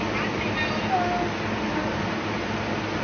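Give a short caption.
Steady whir of a room fan running throughout.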